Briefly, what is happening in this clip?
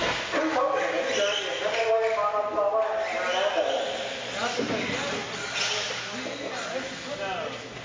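Radio-controlled 4x4 short-course trucks running on an indoor dirt track, a steady hiss of motors and tyres, with indistinct voices in a large hall.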